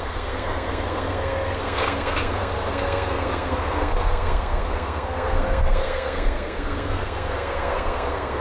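Long-reach hydraulic excavator working: steady diesel engine rumble with a faint hydraulic whine as it swings its bucket over a dump truck and empties soil into the bed. A few sharp metallic clanks come in about two seconds in, and the sound swells around the middle and again a little later.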